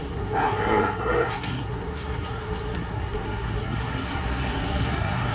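Steady low rumble of street traffic, with a vehicle horn tooting twice in quick succession about half a second in; the sound cuts off suddenly near the end.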